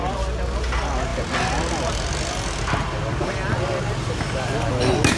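Spectators chattering and calling around an outdoor volleyball court, then a single sharp smack of a hand striking a volleyball about five seconds in, typical of a serve.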